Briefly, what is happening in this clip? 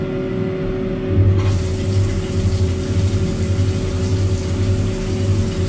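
CNC machining centre boring a cylinder of a Subaru EJ22 engine block to take new sleeves.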